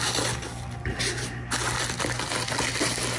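Plastic bubble wrap crinkling and rustling in the hands as a small boxed figurine is lifted out and unwrapped. It makes soft, irregular crackles.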